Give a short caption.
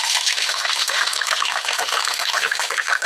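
Green tea poured from a large plastic bottle into paper cups.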